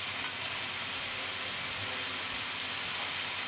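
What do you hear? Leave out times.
Shimeji mushrooms and ground meat sizzling steadily in a frying pan, with a few knocks of the spatula against the pan.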